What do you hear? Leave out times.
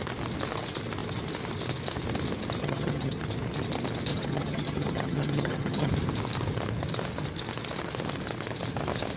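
Hail and rain hitting the roof of a camper in a dense, steady patter of small impacts.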